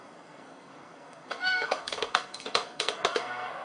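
A short meow about one and a half seconds in, followed by a quick run of clicks and knocks as a cat paws and swats at a small box-shaped toy with a lid.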